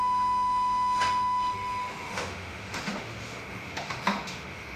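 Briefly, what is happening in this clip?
Small clicks and knocks of recording equipment being handled during a tape change.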